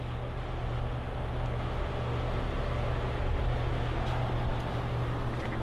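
A steady low hum with a rumble beneath it, unchanging throughout.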